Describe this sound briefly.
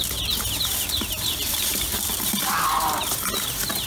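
A group of ducklings peeping constantly in high, short calls while their bills click at grain feed in a metal bowl.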